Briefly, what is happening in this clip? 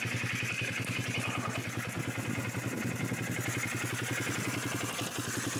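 Quad bike (ATV) engine running steadily at low revs, its firing pulses even, with no revving.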